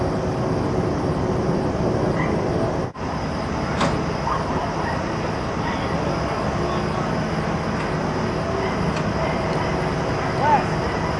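Steady outdoor street noise of road traffic, with faint distant voices now and then.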